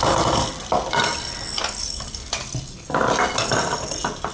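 Hard plastic baby toys and rattles hanging from a stuffed pillow, clicking and clattering against each other and the table as the pillow is moved, in irregular bursts.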